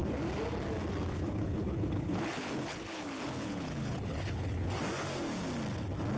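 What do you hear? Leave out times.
Drag-race Chevrolet Camaro's V8 idling.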